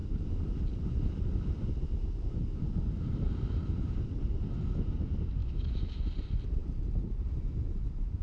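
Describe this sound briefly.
Wind buffeting the camera microphone as a paraglider flies a low final glide: a steady, loud rumbling rush.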